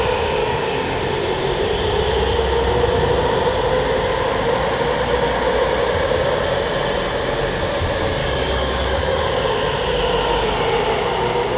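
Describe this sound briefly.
Electric go-kart's motor whining as it drives, the pitch drifting up and down with speed, over a low rumble of tyres on concrete.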